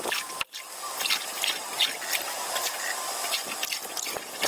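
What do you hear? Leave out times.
Canoe paddle strokes dipping and pulling through creek water, with splashing and dripping, over a dense crackle of fine clicks.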